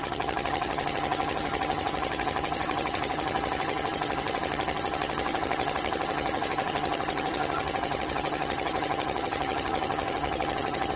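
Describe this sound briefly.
Boat engine running steadily with a rapid, even beat.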